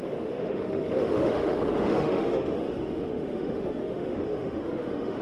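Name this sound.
surf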